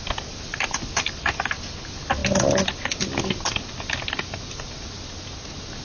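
Computer keyboard keystrokes typing a short word in irregular quick runs of clicks, which stop about two-thirds of the way through.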